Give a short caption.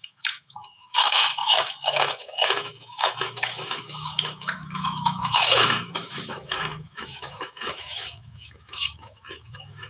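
A person biting and chewing a crisp fried cracker: several loud, sharp crunches come as the bites are taken, and quieter crackling chewing follows between them.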